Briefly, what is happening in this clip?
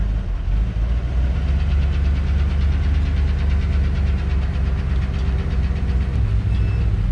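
Ford E350 van engine running as the van is driven and repositioned.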